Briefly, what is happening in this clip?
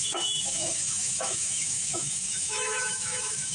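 Chopped onion and tomato with cumin seeds and dried red chillies sizzling steadily in hot oil in a non-stick kadai, with frequent short taps and scrapes of a spatula stirring them against the pan.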